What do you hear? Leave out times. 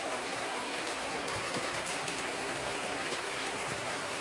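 Steady rain falling, an even hiss with faint scattered ticks of drops.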